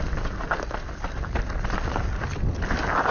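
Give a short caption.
Specialized Turbo Levo SL e-mountain bike ridden fast down a rough trail: tyres rumbling over roots and rocks, with the chain and frame rattling and knocking over each bump.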